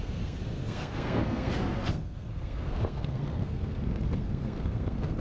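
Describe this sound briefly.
Freefall wind rushing over a skydiver's helmet-camera microphone, a loud steady buffeting noise with a few brief surges.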